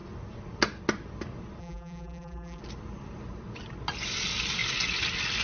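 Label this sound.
frying egg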